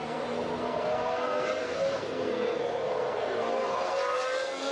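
Formula 1 car's turbocharged V6 hybrid engine heard from trackside: the pitch falls as the car slows into a corner, bottoms out about three seconds in, then climbs again as the car accelerates away.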